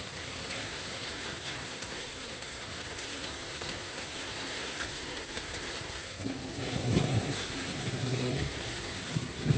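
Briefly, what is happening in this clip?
Steady rain falling in the calmer tail of a thunderstorm.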